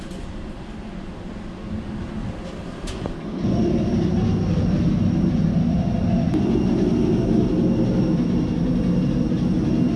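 Airbus A320 cabin parked at the gate, its ventilation running as a steady hum with a faint high whine; it comes in suddenly about three and a half seconds in. Before that there is a quieter jet-bridge background with a few sharp clicks.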